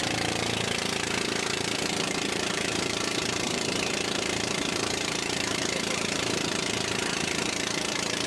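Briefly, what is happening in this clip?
Motorized bangka outrigger boat's engine running steadily at cruising speed, with a rapid knocking beat, over the rush of water and wind.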